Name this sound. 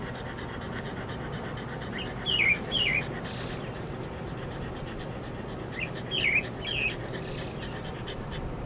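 bird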